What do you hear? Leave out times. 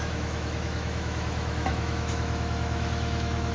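Caterpillar 259D3 compact track loader's diesel engine idling steadily.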